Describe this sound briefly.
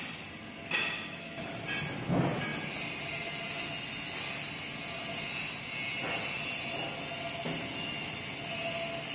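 Welding shop noise: a steady high hiss under the running welding rig.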